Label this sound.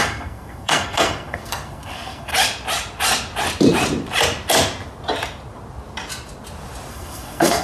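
hammer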